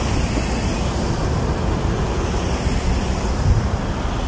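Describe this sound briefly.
Road traffic passing.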